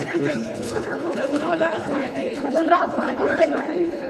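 Several people talking at once, their voices overlapping into a chatter that no single speaker stands out from.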